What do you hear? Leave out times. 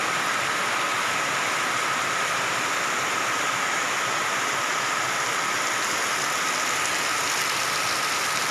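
Heavy tropical rain pouring down steadily, a dense even wash of noise, with a thin steady high tone running underneath.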